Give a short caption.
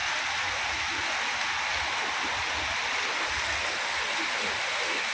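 Heavy rain pouring steadily onto a street, trees and rooftops: a dense, even hiss of falling water.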